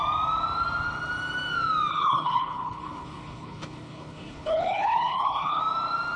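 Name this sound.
siren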